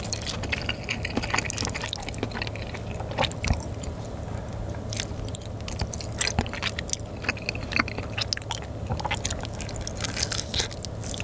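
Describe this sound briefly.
Close-miked biting and chewing of spicy sous-vide whole chicken, the meat pulled off a drumstick held in tongs: a dense, irregular run of mouth clicks and smacks with no talking.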